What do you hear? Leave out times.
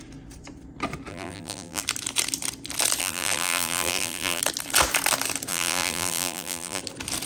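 Foil trading-card pack wrapper being torn open and crinkled by hand. A few light clicks come first.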